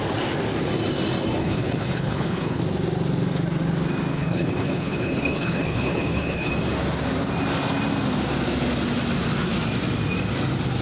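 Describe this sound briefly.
Street traffic: motorcycle and auto-rickshaw engines running close by, a steady dense din.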